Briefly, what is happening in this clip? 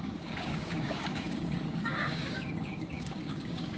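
Young children giggling and squealing while splashing in a shallow inflatable play pool, with water sloshing throughout.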